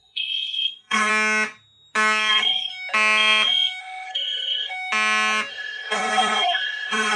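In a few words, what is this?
fire alarm horn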